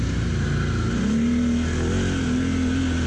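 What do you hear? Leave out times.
ATV engine running under load and revving, its pitch repeatedly rising and falling.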